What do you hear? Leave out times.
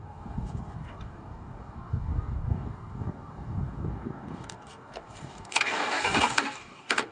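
2008 Ford Crown Victoria Police Interceptor's starter turning the 4.6 L V8 over by itself the moment the battery cable is connected, with no key in the ignition.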